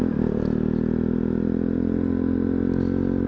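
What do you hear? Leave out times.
Motorcycle engine running under way.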